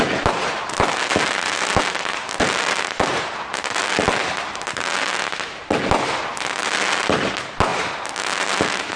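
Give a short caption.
Weco 7765 Magisterial fireworks battery (cake) firing a long run of shots.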